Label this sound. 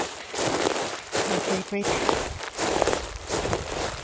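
footsteps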